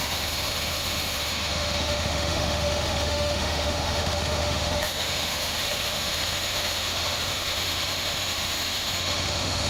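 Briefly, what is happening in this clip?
Vertical band sawmill running steadily as its blade rips a board of old teak lengthwise: a dense rasp of the cut under a steady high whine from the machine.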